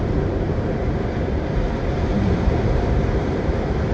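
Steady rushing noise with a heavy low rumble and no distinct events.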